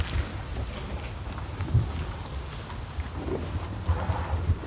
Burg-Reuland, Belgien - Herd of cows on a meadow
Eine größere Herde von Kühen auf einer Wiese. Der Klang ihrer Münder und des Atmens nahe den Mikrofonen. Nach der Hälfte der Aufnahme ist ein Fahrradfahrer zu hören, der auf der asphaltierten Wegstecke vorbeifährt.
Im Hintergrund Verkehrsgeräusche der Bundesstraße.
A larger herd of cows on a meadow. The sound of there mouthes and breathing nearby the microphons. After the middle of the recording the sound of a cyclist passing by on the asphalted bicycle trail.
Luxembourg